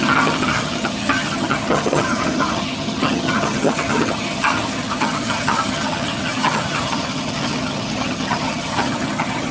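Sweet and sour sauce cooking in a hot wok while a spatula stirs it, with short scrapes and taps of the spatula against the wok throughout. The cornstarch-thickened sauce is being stirred until it thickens.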